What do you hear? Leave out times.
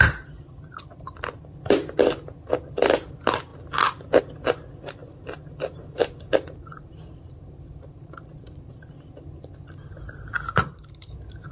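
A person chewing a big piece of chalk dipped in paste, close to the mouth.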